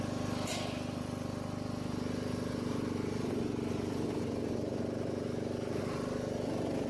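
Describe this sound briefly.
Castle Garden ride-on lawn mower's engine running steadily as the mower drives along.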